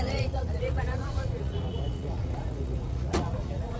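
Busy food-stall ambience: voices talking in the background over a steady low rumble, with one sharp knock near the end.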